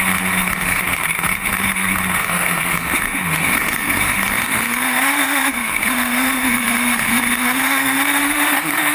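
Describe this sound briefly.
Quad bike (ATV) engine running while the quad is ridden along a dirt trail. Its pitch rises and falls again and again as the throttle is worked.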